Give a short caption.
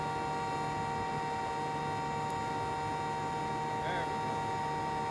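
An engine running steadily at constant speed, a droning hum with a steady whine over it that never changes. Faint voices come and go.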